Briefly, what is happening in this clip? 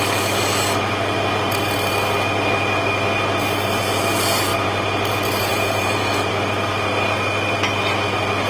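Wood lathe running with a steady hum while a turning chisel cuts into the spinning wood blank, the scraping cutting noise coming and going as the tool is pressed in and eased off.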